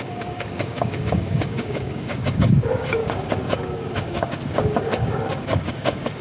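Chef's knife finely chopping fresh dill on a wooden cutting board: a quick, irregular run of blade taps against the board.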